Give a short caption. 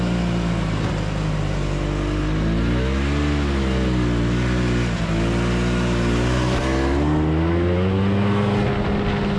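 Yamaha Bravo snowmobile's two-stroke engine running under way, its pitch rising and falling with the throttle.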